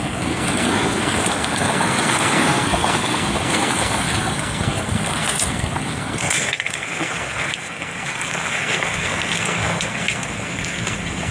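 Steady wash of water and wind at the shoreline, with a few sharp clicks and rattles from the wire-framed net crab traps being handled and lifted.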